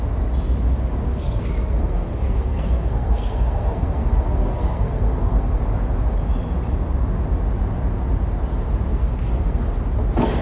a priest and a mourning woman whispering a the russian orthodox church. the priests phone rings.
23 June 2011